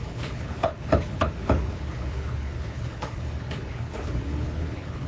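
Cleaver chopping food on a thick round wooden chopping block: four quick, sharp strokes about half a second in, then a few lighter knocks, over a steady low hum.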